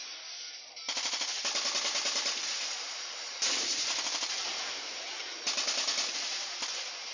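Bursts of automatic machine-gun fire, fast strings of shots: a long burst starting about a second in, then shorter bursts around three and a half and five and a half seconds in, and a single shot near the end.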